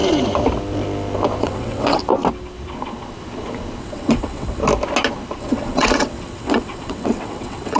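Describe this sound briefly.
Treadmill DC motor (Greenmaster GMD82-05-1B) switched off and coasting down.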